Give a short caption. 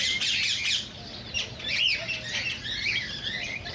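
A flock of cockatiels chirping and calling over one another.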